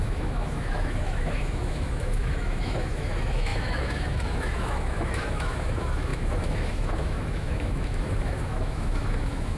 Taipei Main Station, Taiwan - Soundwalk
walking into the Taipei Main Station, Sony PCM D50 + Soundman OKM II
台北市 (Taipei City), 中華民國